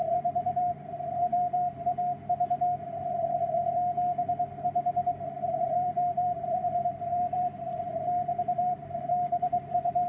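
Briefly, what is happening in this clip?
Morse code (CW) received on the 160-metre amateur band through a software-defined radio: a single tone of about 700 Hz keyed on and off in rapid dots and dashes, over steady band hiss and a low hum.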